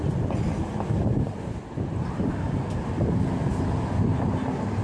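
City street traffic running steadily, with wind rumbling on the microphone; a vehicle engine's hum stands out briefly past the middle.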